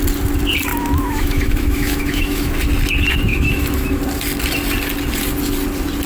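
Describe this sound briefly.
Tabby kittens suckling at their mother cat: soft, irregular clicking and rustling over a steady low hum.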